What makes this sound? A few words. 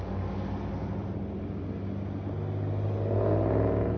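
car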